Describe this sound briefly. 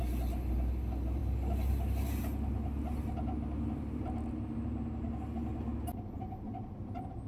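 Truck engine running steadily on the road.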